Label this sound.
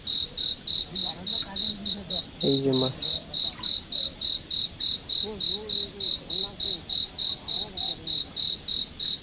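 cricket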